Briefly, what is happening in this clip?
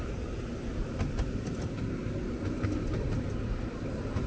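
Miniature steam railway train running along its track: a steady low rumble of wheels on rail with frequent small clicks.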